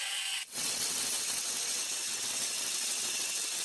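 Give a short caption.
Workshop tool sounds in quick succession. First come scattered clicks and knocks of handling.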